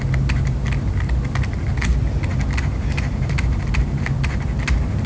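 A stylus tapping and scratching on a tablet screen during handwriting: a string of irregular small clicks, a few a second, over a low steady hum.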